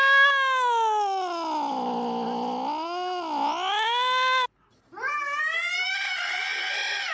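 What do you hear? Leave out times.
Cats in a standoff caterwauling.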